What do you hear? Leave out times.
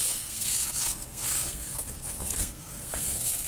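Stiff cardboard pages of a worn folding book being handled and folded shut by hand: papery rubbing and scraping.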